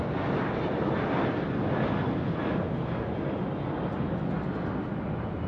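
Steady jet aircraft noise, an even rushing hum with no distinct events.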